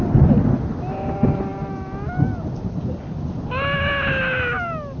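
Long, drawn-out wailing cries, each held about a second with a slight fall in pitch: two full ones, the second higher and louder, over a continuous low rumble.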